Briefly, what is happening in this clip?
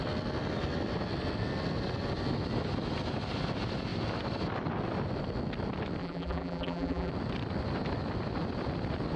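Simson two-stroke moped running steadily at road speed, largely buried under wind rushing over the microphone.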